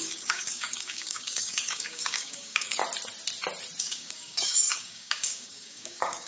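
Whole panch phoron seeds frying in hot mustard oil in a pan, crackling and sizzling. The crackle slowly dies down, with one brief harsher sound about four and a half seconds in.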